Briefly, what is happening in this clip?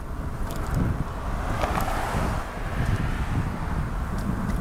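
Wind buffeting the handlebar camera's microphone on a moving e-bike, a constant low rumble.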